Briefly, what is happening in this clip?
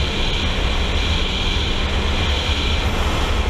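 Sport motorcycle running at high, steady speed: a steady engine tone under heavy wind rush on the camera microphone.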